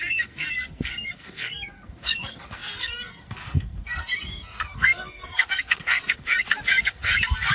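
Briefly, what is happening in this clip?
A flock of gulls calling while crowding in to be hand-fed.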